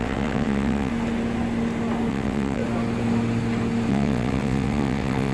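Steady engine hum at idle, holding constant low tones, with a light hiss of steam leaking from a standing steam locomotive being coaled.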